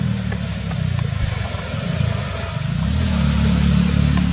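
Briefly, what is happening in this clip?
A motor vehicle engine running.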